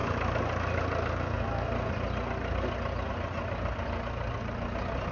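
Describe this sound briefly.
Vintage diesel tractor engines running close by, a steady low drone as the tractors pull slowly away.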